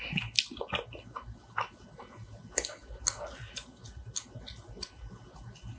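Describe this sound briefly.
Close-miked chewing of braised kimchi and rice, with soft wet mouth sounds and scattered sharp clicks of wooden chopsticks and spoon against wooden bowls.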